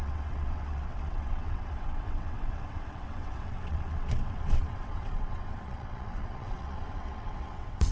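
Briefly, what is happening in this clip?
Cabin noise of a car driving: a steady low rumble of engine and tyres on the road.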